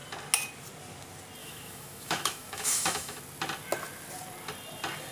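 Metal spoon stirring milk in a stainless steel pot, clinking and scraping against the pot's sides and bottom in irregular strokes, about eight of them.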